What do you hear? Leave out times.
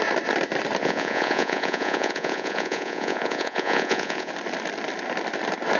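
Fireworks display: a dense, continuous barrage of aerial shell bursts and crackling, many overlapping bangs with no pause.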